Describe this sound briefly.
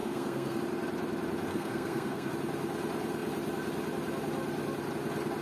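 Engine of the sawmill machinery running steadily at idle.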